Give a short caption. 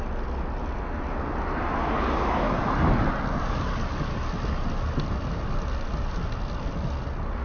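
Wind rumbling steadily on a bike-mounted action camera's microphone while riding, with cars swooshing past.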